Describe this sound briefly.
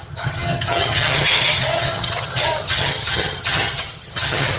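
A paintball player's hurried footsteps and gear rattle as he moves quickly on foot, a few short irregular scuffs and knocks, with brief distant shouts from other players.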